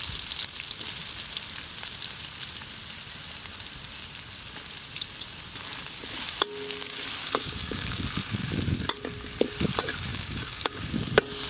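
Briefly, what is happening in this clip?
Oil sizzling in a steel wok as garlic and chunks of green vegetable fry, with a metal spatula scraping and clinking against the pan as it stirs.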